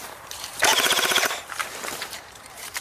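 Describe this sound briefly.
Airsoft electric rifle firing full-auto bursts.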